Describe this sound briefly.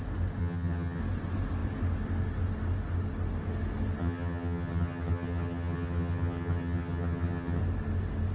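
A 4200 HP tugboat's diesel engines running steadily under towing load: a loud, constant low drone with a steady hum over it.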